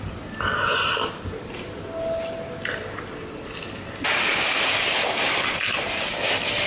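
Close-miked eating sounds: a short slurp from a paper drinking cup about a second in, then dense mouth and chewing noise with small clicks from about four seconds in.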